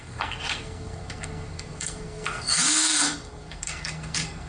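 DeWalt cordless drill/driver run in one short burst of about half a second, three seconds in, its motor whirring up, holding and winding down, after a sharp click at the start. It is backing out the screws that anchor the wire dog armature's legs to the wooden base.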